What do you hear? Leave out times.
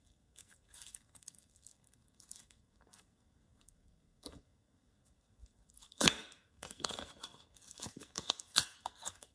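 Thin plastic moulds, a plastic piping bag and a clear cup crinkling and crackling as soft modelling clay is peeled and squeezed out of them. The sound comes in bursts with quiet pauses between.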